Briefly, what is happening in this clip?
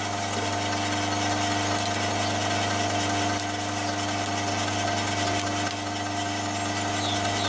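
Myford ML7 lathe running steadily, its spindle turning a boring head with a carbide boring bar that is milling mild steel under power feed.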